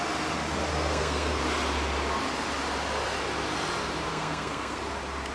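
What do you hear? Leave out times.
A road vehicle driving past.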